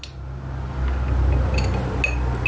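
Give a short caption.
Metal clinks and ticks of a steel open-end spanner and pliers working a nut on a brass pipe fitting as it is tightened, irregular and clustered in two runs, over a low rumble.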